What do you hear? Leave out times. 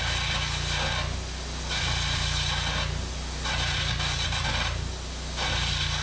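Old welds being cut off a skid steer axle tube.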